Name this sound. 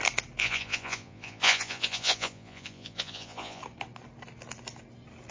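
foil packet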